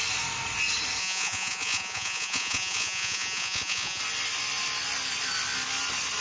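Metabo cordless circular saw spinning up with a rising whine, then cutting steadily through a wooden fascia board.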